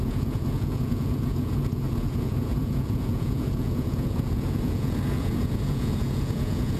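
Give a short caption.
Dirt-track modified race car's V8 engine idling steadily, heard from inside the cockpit.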